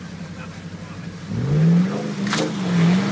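A 4x4's engine idling steadily, then revving up about one and a half seconds in and wavering under load as a stuck Land Rover Discovery is towed out of deep water. A single sharp crack comes about a second after the revving starts.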